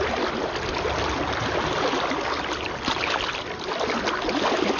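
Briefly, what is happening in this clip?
Fast-flowing river rushing: a steady hiss of moving water, with brief low rumbles on the microphone at times.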